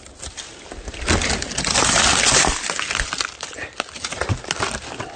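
Dry crinkling and crackling rustle of brittle material being crushed or pushed aside. It swells about one and a half seconds in, is loudest for about a second, then breaks into scattered sharp snaps.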